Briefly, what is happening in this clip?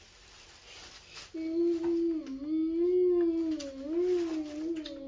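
A child humming a wandering tune in long held notes.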